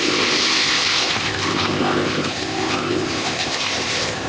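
Kawasaki KLX140RF dirt bike's single-cylinder four-stroke engine running at low revs, dropping off just after the start and then working with small throttle blips. Over it, leaves and branches scrape and crackle against the bike as it pushes through thick brush.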